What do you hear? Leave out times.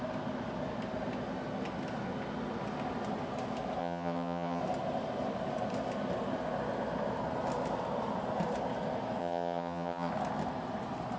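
Model electric trains running on the layout's track.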